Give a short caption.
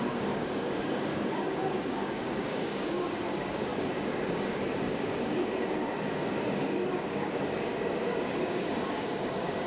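W7 series Shinkansen train running past along an underground platform at close range, a loud, steady rush of wheels and air along the cars, echoing in the enclosed station.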